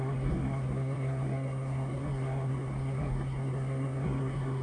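Steady cabin drone of a Piper Meridian's PT6A turboprop and propeller during the climb: an even low hum that does not change.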